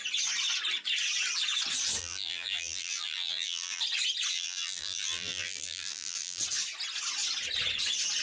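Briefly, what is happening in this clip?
A colony of many budgerigars calling at once, a dense, continuous chatter of chirps.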